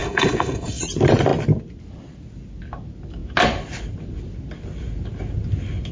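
Small metal parts clinking and rattling as they are handled, a burst of clatter in the first second and a half, then one sharp click about three and a half seconds in as a tool is picked up.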